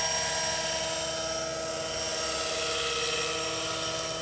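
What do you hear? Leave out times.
Scale radio-controlled AS350 helicopter in flight.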